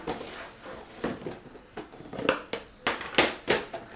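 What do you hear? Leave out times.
Sealed trading-card boxes being handled and shifted on a mat-covered table.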